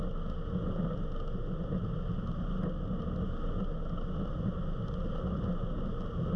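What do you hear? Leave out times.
Eliminator 31 XO Speedster powerboat running at speed, about 68 mph: a loud, steady engine drone mixed with wind rush, holding even throughout.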